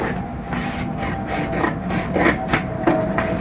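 Scissors cutting through a sheet of cardboard, one snip about every half second.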